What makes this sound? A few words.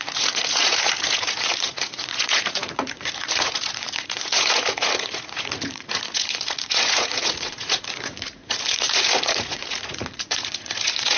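card pack wrapper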